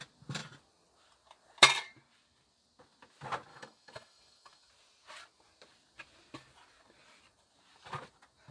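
Rummaging through gear in a plastic storage barrel: irregular knocks, rustles and clatter of items bumping each other and the barrel, with one sharp loud clack about one and a half seconds in.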